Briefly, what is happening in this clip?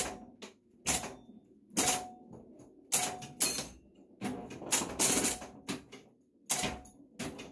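Super Flite electromechanical pinball machine in play: sharp clacks from its solenoids, relays and advancing score reels, some single and some in rapid clusters. A short ringing chime tone follows many of the hits.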